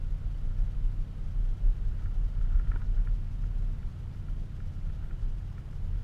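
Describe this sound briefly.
Inside the cabin of an Audi SQ7 4.0 TDI, its twin-turbo V8 diesel giving a steady low rumble mixed with tyre and road noise while driving at town speeds.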